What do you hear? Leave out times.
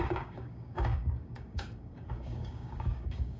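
Knocks and clatter of an electric kettle being handled on a countertop.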